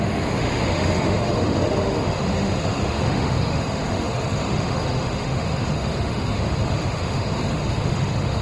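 Steady mechanical running noise with a low hum, unbroken throughout.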